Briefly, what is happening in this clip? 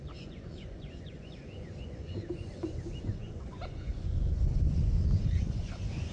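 Birds calling from the marsh grass: a quick run of short, repeated high chirps.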